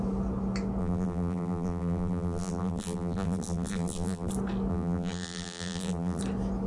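A person chewing a small bite of raw plant-based burger patty: soft wet mouth clicks, bunched together around two and a half to three and a half seconds in, and a short breath about five and a half seconds in. A steady low hum runs underneath.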